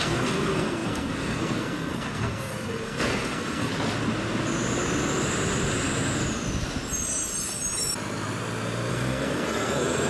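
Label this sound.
garbage truck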